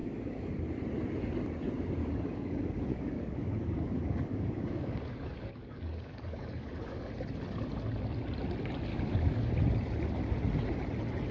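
Wind buffeting the microphone outdoors: an uneven low rumbling noise, with a short pitched sound near the end.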